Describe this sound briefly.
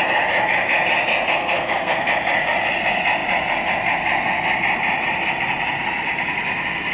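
HO-scale model train cars rolling past on the track: a steady rolling noise that slowly fades as the train moves on.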